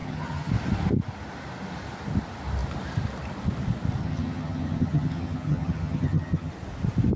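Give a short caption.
Wind buffeting the microphone in irregular low gusts.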